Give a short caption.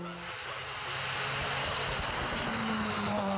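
Ford Escort WRC rally car's turbocharged four-cylinder engine revving hard through the gears as it drives past, the pitch climbing and dropping again and again at each gear change.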